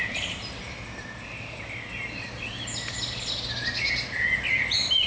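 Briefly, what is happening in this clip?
Several songbirds singing in woodland, a continuous stream of short, high chirping and trilling phrases that overlap and vary.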